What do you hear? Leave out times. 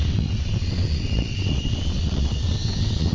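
Zip line trolley pulleys running fast along the steel cable with a steady high whir and hiss, over heavy wind rumbling on the helmet-mounted microphone, growing slowly louder as the rider gathers speed.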